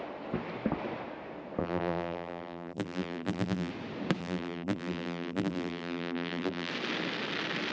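Aerial fireworks going off: a string of sharp bangs and pops from shells launching and bursting, with a quick cluster about three to four seconds in.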